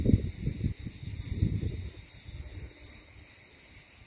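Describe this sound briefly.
A steady, high-pitched insect chorus.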